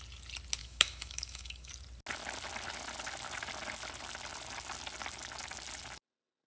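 A fork pressed into a lemon half over a bowl, with a few sharp clicks of metal on the bowl, the loudest about a second in. About two seconds in it switches to a pot of soup simmering on the stove, a steady bubbling hiss that cuts off suddenly about a second before the end.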